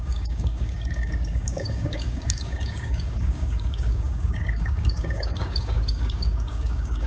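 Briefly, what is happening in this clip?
Small water drips and light trickling in a pond, scattered irregularly over a steady low hum.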